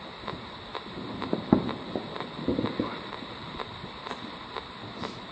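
P-SB7 Spirit Box sweeping the AM radio band: steady static broken by a click about twice a second as it steps from station to station, with brief snatches of broadcast sound in between. One louder, sharper thump about one and a half seconds in.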